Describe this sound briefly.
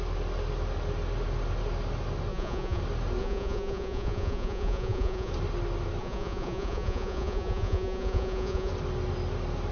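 Towbarless aircraft tractor's engine running under load, pushing a Boeing 737-8 held by its nose gear, heard from inside the tractor's cab.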